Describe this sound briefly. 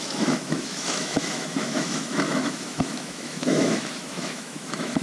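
Handling noise on the camera microphone: several rustling bursts and a few sharp clicks over a steady hiss.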